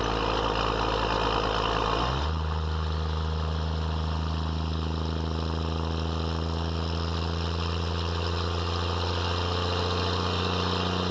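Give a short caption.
12-valve Cummins 5.9-litre inline-six turbo diesel exhaust through a 4-inch straight pipe, heard right at the tailpipe while the truck pulls a heavy load.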